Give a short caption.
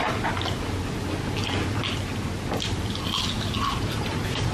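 A person chewing and biting crispy French fries close to the microphone: soft, irregular crunches and small mouth clicks.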